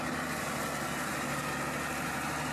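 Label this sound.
tractor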